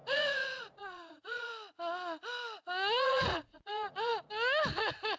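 A woman's voice in a quick string of high, short cries, each rising and falling in pitch, about two a second, stopping near the end: emotional release under hypnosis.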